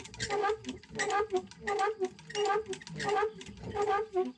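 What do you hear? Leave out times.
Well windlass being cranked.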